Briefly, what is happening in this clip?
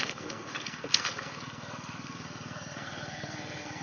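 Hands splashing and groping in shallow muddy water.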